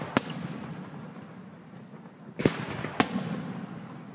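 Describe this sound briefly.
Fireworks display.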